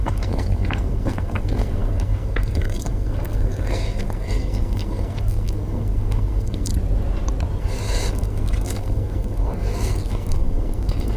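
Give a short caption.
Close-miked eating sounds of fried instant noodles (Indomie goreng): slurping noodles, chewing and lip smacks, with a few louder slurps scattered through. A steady low hum runs underneath.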